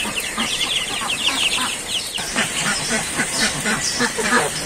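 Chickens calling: chicks peep in quick succession, high and falling, then hens give a run of lower clucks about halfway through.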